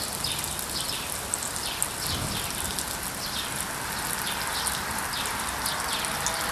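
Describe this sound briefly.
Water spraying from a NEMO Helio Pressure Shower's hand nozzle and pattering onto grass and gravel as a steady spatter of drops. The spray weakens as the tank's pump-built pressure runs down.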